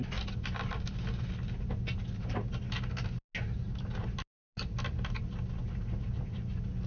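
Light metallic clicks and taps of flathead 1/4-20 screws being set into countersunk holes in a robot's top deck and spun in by hand onto aluminium standoffs, over a steady low hum. The sound cuts out briefly twice near the middle.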